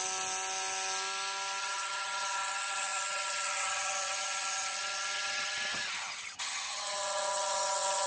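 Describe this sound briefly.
Electric power saw cutting a wooden board for a chair seat: a steady motor whine over a bright hiss.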